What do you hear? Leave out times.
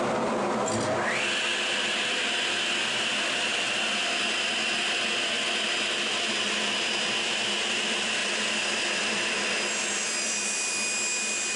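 Table saw running and cutting plywood sheets.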